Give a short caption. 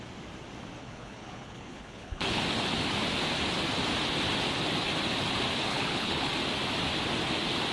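Muddy floodwater of an overflowing stream rushing steadily.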